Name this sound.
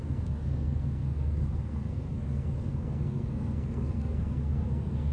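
ship engine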